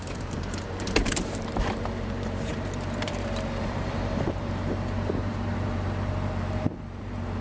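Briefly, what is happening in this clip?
A 2009 Cadillac XLR-V's power retractable hardtop folding down: a steady motor whine with a few clunks and clicks as the roof panels move. Under it, the car's supercharged Northstar V8 idles steadily.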